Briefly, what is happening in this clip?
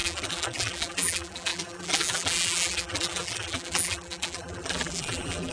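Kern 515 EasyMailer mailing system running: rapid clattering and ticking of its paper transport, envelope transfer and sheet-folding mechanics over a steady motor hum.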